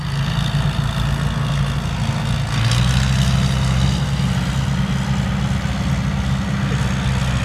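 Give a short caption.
Diesel engine of a lifeboat launch tractor running steadily as it tows an inshore lifeboat on its trailer.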